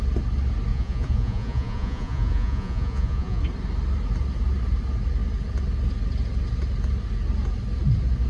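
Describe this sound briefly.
Car being driven: a steady low rumble of engine and road noise, with a faint steady whine above it.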